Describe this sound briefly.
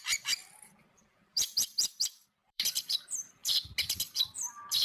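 Songbird singing in long, rough, fast high trills.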